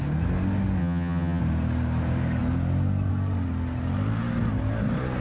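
Side-by-side UTV engine revving up and down repeatedly under load, its pitch rising and falling several times over a rushing noise.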